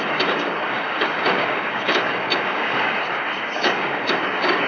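Fireworks exploding close by: a dense, continuous crackle broken by sharp bangs about twice a second at uneven spacing.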